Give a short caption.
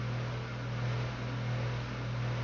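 Gas torch flame burning steadily into a crucible: a constant rushing hiss with a low hum beneath it.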